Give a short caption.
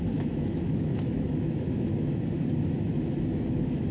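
Airbus A320 cabin noise on descent: a steady, loud drone of the jet engines and the airflow over the fuselage, heard from inside the passenger cabin by the window.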